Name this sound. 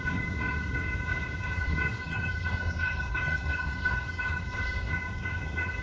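crossing bell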